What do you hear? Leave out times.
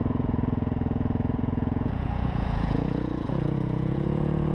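Motorcycle engine running steadily.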